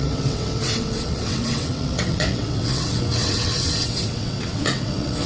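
Inverter air-conditioner fan motor running steadily on a test bench, giving a low hum, with a few sharp clicks from handling on the bench; the loudest click comes about four and a half seconds in.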